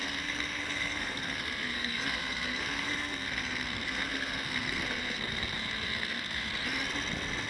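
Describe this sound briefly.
RC car's electric motor and gear train whining as the car drives over gravel.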